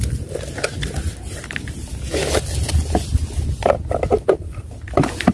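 Handling noise of a plastic bait bucket and fishing gear: irregular clicks, knocks and rustles, sharpest in a cluster from about four seconds in, over a low rumble of wind on the microphone.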